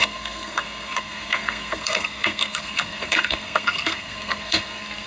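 Irregular light clicks and taps of 3D-printed plastic parts as a droid's hinged door and its locking lever are worked by hand, about a dozen in all, the loudest a little before the end. The mechanism is not yet running smoothly: the door still rides up and jams.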